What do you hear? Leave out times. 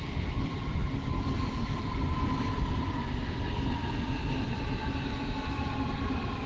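A red S-Bahn electric multiple unit running along the far platform track. Its traction motors whine in several tones that fall slowly in pitch as it slows, over a steady low rumble of wheels on rails.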